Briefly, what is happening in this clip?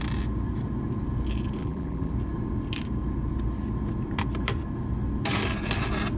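Small metal lock parts of a gutted Medeco lock (the steel plug and its pins) clicking and tapping as they are handled and set down in a parts tray.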